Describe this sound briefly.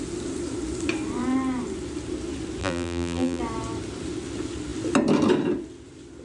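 Chopped garlic sizzling in oil in a nonstick frying pan, stirred with a plastic spatula that clicks against the pan, as raw shrimp are pushed in from a plate.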